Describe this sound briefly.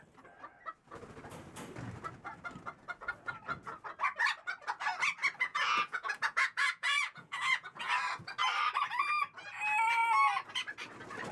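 Chickens clucking and squawking as they are caught off the roost and handled, including a young rooster.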